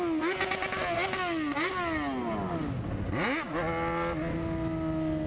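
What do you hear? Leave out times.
Yamaha XJ6 motorcycle's inline-four engine under way, heard from the rider's seat.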